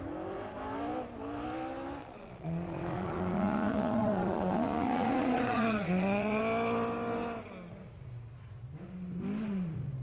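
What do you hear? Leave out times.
Rally car engine revving hard through its gears as the car passes close, the pitch climbing and dropping back at each gear change.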